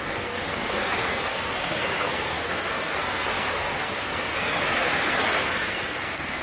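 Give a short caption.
Sea surf at night.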